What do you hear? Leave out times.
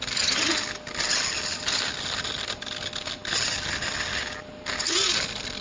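Scraping and rustling handling noise, close on the GoPro's own microphone, as the camera is turned on its pan-and-tilt mount inside the foam fuselage. It swells and fades unevenly, with a few louder rubs.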